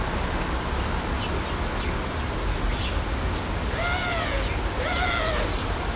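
A finch giving two long calls about a second apart, each rising and then falling in pitch, with a few faint short chirps before them.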